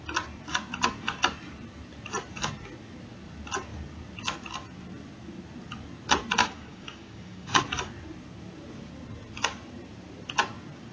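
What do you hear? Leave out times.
Computer mouse buttons clicking, sparse and irregular, often in quick pairs, with near silence between them.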